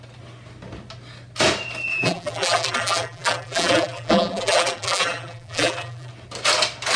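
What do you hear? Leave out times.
Toy foam-dart blasters being worked and fired, heard as runs of sharp plastic clacks and snaps in quick succession.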